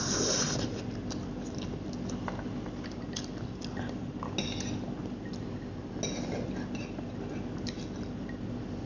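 Noodles slurped about half a second in, then chewing, with metal forks clicking and scraping against a plate of spicy ramen; two sharper clicks come about halfway through.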